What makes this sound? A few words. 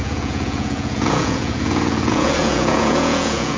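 dirt bike engine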